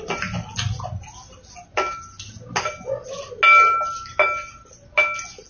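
Fork and chopsticks clinking against a bowl while scooping and mixing food, about seven short ringing clinks under a second apart, the loudest about three and a half seconds in.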